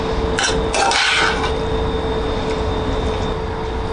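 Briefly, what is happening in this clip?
Steady low kitchen roar with a constant hum, broken by about nine short sharp knocks and clinks of metal tongs against the frying pan and serving bowl.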